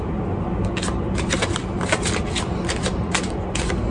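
A tarot deck shuffled by hand: a run of quick, irregular card snaps and riffles, starting about a second in.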